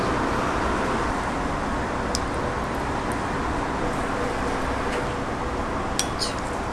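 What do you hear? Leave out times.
A few light clinks of a spoon against ceramic dishes over a steady background hiss.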